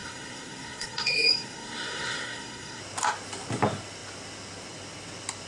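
Handheld multimeter's button beep: a button click, then one short high beep about one and a half seconds in. A moment later come sharp clicks and a knock as the test probes are pulled from a mains socket, and one more small click near the end.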